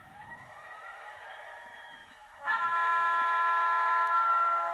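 DCC sound decoder in an HO-scale diesel locomotive playing through its small onboard speaker: a diesel engine sound with a rising whine. About two and a half seconds in comes a loud multi-chime air-horn blast, held for about two seconds and cut off just before the end.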